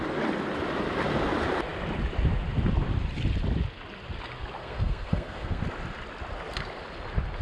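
Sea surf washing over shore rocks, with wind buffeting the microphone in irregular low gusts.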